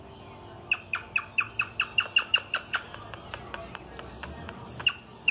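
Male cockatiel giving a fast run of short, sharp chirps, about five a second, starting about half a second in, with a few more scattered near the end.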